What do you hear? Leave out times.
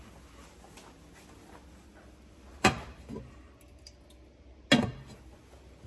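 Pots and a glass pot lid clinking and knocking on a glass-top stove.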